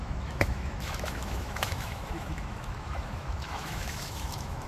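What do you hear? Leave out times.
Water sloshing and splashing at the lake edge over a steady low rumble, with a few sharp knocks and clicks.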